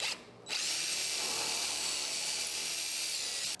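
Cordless DeWalt drill with a larger bit: a short blip, then about three seconds of steady running as it bores into the end of a wooden board, widening the screw hole so the screw's shank will fit. It cuts off just before the end.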